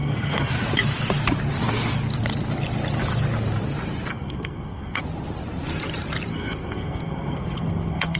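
A plastic spatula stirring and scooping cheesy pasta in a metal pot and knocking against the pot and a camp bowl: soft wet scraping with a few sharp clicks, the loudest about five seconds in, over a low steady hum.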